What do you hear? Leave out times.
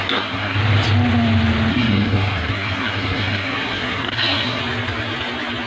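Frying in a wok.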